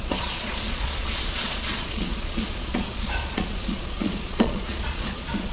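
Garlic sauce frying and sizzling in a wok over a gas flame while a steel ladle stirs it. The sizzle grows louder about half a second in, and the ladle knocks and scrapes against the wok a few times.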